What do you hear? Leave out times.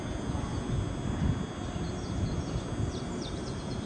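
Low steady rumble of the JR East E493 traction car slowly approaching on the curved track, with small birds chirping over it.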